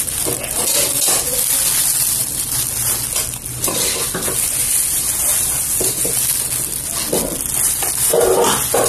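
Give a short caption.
Thin plastic food-handling gloves crinkling and rustling as hands place toppings on rice spread over banana leaves, with scattered soft taps and a steady faint hiss.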